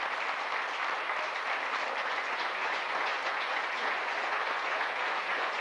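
Audience applauding: many people clapping together, steady throughout.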